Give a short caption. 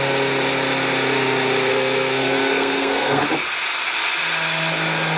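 Electric grinder fitted with a hole-cutting bit, running steadily as it cuts a hole through the wall of a plastic water tank, its pitch sagging as the bit takes load.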